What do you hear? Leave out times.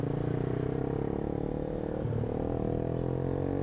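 Yamaha Jupiter MX underbone motorcycle's single-cylinder four-stroke engine running under way.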